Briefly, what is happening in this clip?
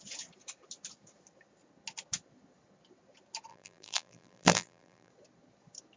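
Irregular metallic clicks and knocks from the sheet-metal case of a Philco car radio as it is handled, turned over and set down on a workbench.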